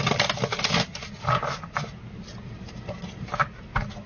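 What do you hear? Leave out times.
A deck of cards being shuffled by hand: several short bursts of flapping card noise with soft clicks and taps in between.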